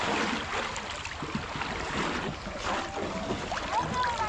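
Muddy pond water sloshing and splashing around people wading waist-deep, with a few faint high calls near the end.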